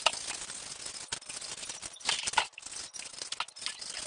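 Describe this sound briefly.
Utility knife blade trimming and scraping the edges of a foam cut-out: a run of short, irregular scraping strokes.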